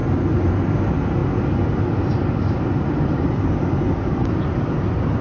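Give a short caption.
Steady roar of a Boeing 737-8 airliner in cruise, its jet engines and airflow heard from inside the passenger cabin.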